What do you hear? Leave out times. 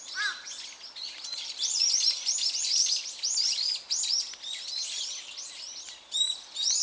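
Small songbirds chirping and twittering busily, many quick high notes overlapping throughout, with a few short, lower calls mixed in.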